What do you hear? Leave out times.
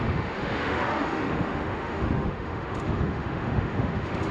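Wind buffeting a bike-mounted microphone while riding.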